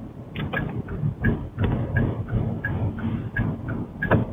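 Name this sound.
car interior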